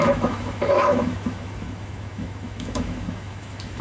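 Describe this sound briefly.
Small plastic robot parts handled and fitted together, in three short bursts of clicking and rattling.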